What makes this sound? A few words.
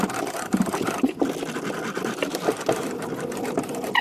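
paintbrush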